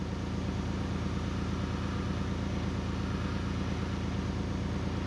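Small airbrush compressor running with a steady, pulsing hum, while the airbrush sprays paint at about 20 PSI with a light hiss.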